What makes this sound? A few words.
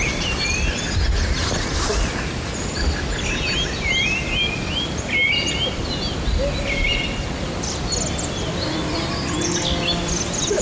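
bird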